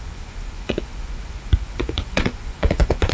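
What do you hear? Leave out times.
Typing on a computer keyboard: a few scattered keystrokes.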